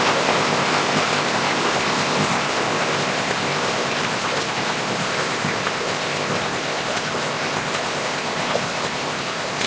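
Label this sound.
water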